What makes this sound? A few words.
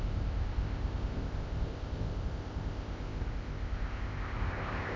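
wind and surf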